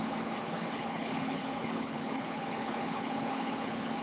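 Pushback tug's engine running steadily under load while towing an airliner by a towbar on its nose gear, with a faint high whine on top.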